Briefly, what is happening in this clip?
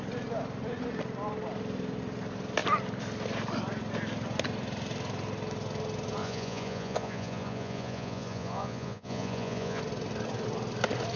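A ride-on mower's engine drones steadily across the field.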